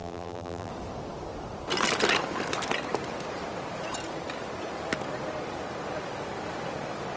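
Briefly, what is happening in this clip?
Steady outdoor water hiss.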